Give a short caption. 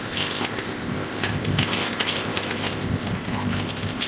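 Aerosol spray paint can hissing in repeated bursts of varying length as paint is sprayed onto a concrete wall, over a steady background noise.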